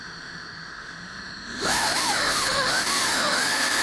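GEPRC Cinelog 35 cinewhoop quadcopter's brushless motors and ducted propellers: a steady idle whine while armed and sitting still. About two seconds in they throttle up loudly for takeoff, and the pitch rises and falls as the throttle changes.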